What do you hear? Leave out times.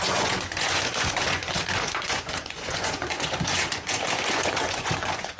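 Rustling and crinkling of bags and pouches as items are packed into a travel bag, mixed with many light, irregular clicks and knocks.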